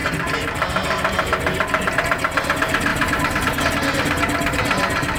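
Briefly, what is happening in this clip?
Motorboat engine running steadily with a rapid, even knock.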